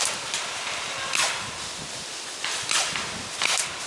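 Paintball markers firing: a quick cluster of sharp pops at the start, the loudest sound here, then single pops at irregular intervals, some in close pairs.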